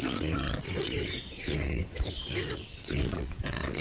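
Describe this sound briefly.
Wild boar, adults and striped piglets, grunting: many short, low grunts one after another in an irregular run.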